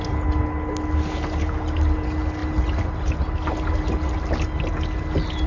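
Small aluminum boat on the water: water lapping and trickling against the hull over a low rumble and a steady hum, with one sharp knock at the very end.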